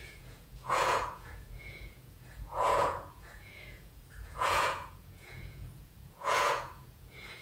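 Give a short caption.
A woman's faint, rhythmic breathing.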